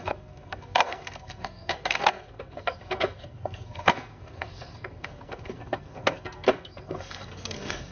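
Hand tools working on a motorcycle's metal parts during disassembly: a run of irregular sharp clicks, taps and clanks.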